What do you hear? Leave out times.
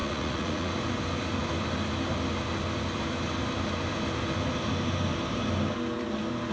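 Milling machine running with a roughing end mill cutting into a metal block: a steady motor hum with cutting noise.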